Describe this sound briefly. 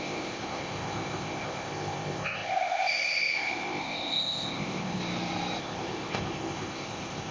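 Surface grinder running with coolant spraying.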